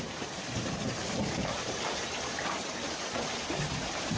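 Water splashing and sloshing as gloved hands work through a shallow shrimp holding pool, with a few sharper splashes over a steady rushing noise.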